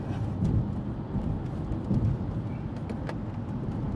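Steady road and engine noise inside a moving car's cabin, with a couple of low thumps and a brief click.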